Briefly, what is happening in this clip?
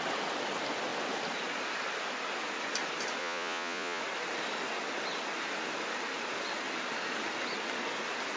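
Shallow stream rushing steadily over pebbles, with one sharp click late on.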